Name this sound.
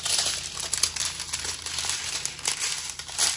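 packaging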